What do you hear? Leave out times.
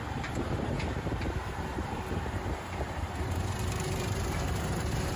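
LS MT347 compact tractor's diesel engine running steadily under way.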